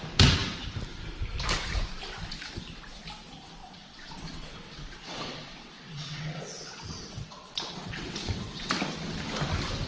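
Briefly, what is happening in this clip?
Seawater sloshing and lapping in a sea cave around an inflatable dinghy.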